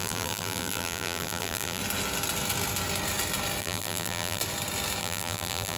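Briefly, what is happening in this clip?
Stick (shielded metal arc) welding on steel plate: the arc crackles and sizzles steadily, with frequent sharp pops, and runs without a break.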